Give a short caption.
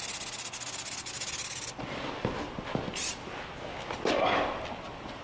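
Aerosol can of heavy-duty black spray paint hissing: a few short spurts.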